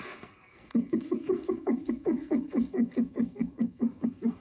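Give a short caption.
A woman laughing.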